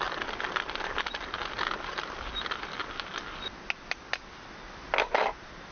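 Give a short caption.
Hand coffee grinder being cranked.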